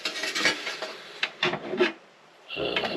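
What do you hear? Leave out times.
Sheet-metal outer cover of an NVR recorder being handled and fitted against the steel chassis.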